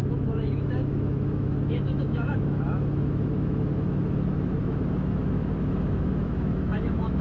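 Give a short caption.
Scania heavy truck's diesel engine pulling steadily, heard from inside the cab.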